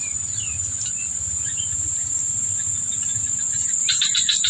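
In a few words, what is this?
insects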